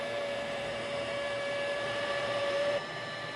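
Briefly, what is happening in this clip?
Small 3040 CNC router's spindle running with a steady high whine while its 1/16-inch end mill cuts through 1/4-inch Baltic birch plywood.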